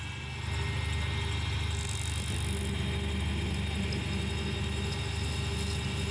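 Inside ring lathe running with a steady motor hum that grows louder just under half a second in, as the flat-head PCD tool cuts the inside of a spinning ring; a brief high hiss about one and a half seconds in.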